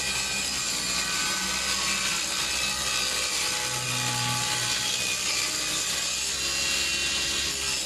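Table saw ripping a Sapele hardwood board, the blade running steadily under load as the board is fed along the fence, with a brief deeper hum about four seconds in.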